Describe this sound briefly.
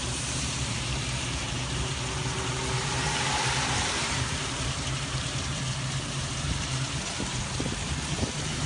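Organic Transit ELF velomobile riding on a wet road in rain, heard from inside its canopy: steady hiss of tyres on the wet surface and rain on the shell over a low drone.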